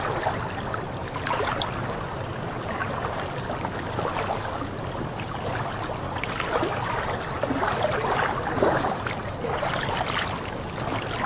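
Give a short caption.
Small waves of a calm sea lapping and splashing against shoreline rocks in an irregular rhythm.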